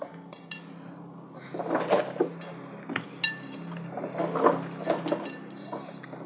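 Metal spoon clinking and scraping against a ceramic plate, a scatter of sharp clinks with the loudest about three seconds in.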